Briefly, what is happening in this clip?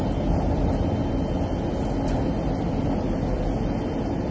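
Steady low rumble on an Airbus A380's flight deck, with no distinct events.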